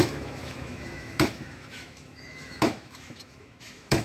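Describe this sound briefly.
Heavy chopping blows on cobia steaks on a wooden log chopping block.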